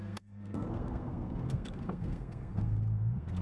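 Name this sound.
car engine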